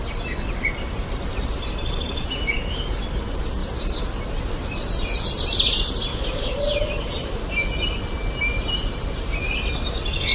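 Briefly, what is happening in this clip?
Songbirds singing.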